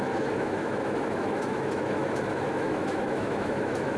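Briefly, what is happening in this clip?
Steady rushing noise, like a fan or air cooler running in a small room.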